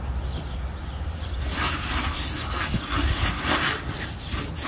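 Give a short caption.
Handling noises with faint bird chirps.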